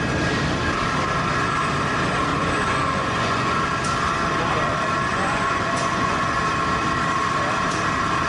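Machinery of a robotic cell that heats steel tube ends red-hot and forms them, running steadily: a dense machine noise with a whine of several high steady tones that strengthens about half a second in, and three faint clicks about two seconds apart.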